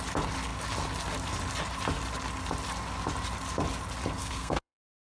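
Wooden spatula stirring a thick flaxseed and khoya mixture in a pan, knocking against the pan with a faint tap about every half second over a low hiss. The sound cuts off abruptly near the end.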